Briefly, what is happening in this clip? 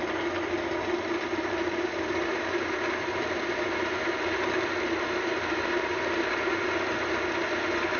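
Vertical metal-cutting bandsaw running with a fine-tooth bimetal blade cutting a slot in a hand-fed metal bar, a steady hum with a strong constant tone under the cut. The first cut is run without lubricant.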